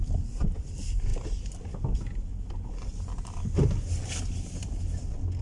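Toyota Prius (second generation) rolling slowly over a rocky gravel road, heard from inside the cabin: a steady low tyre and road rumble with scattered stone clicks, and one louder knock about three and a half seconds in.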